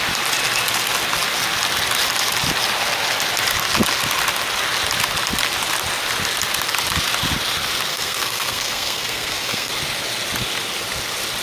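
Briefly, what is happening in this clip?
Model passenger train led by Atlas SDP-35 diesel locomotives rolling past close by.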